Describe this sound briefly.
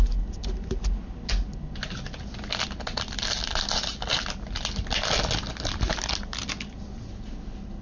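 Trading cards being handled at close range.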